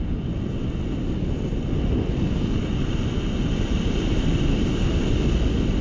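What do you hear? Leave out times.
Wind buffeting the action camera's microphone in flight under a tandem paraglider.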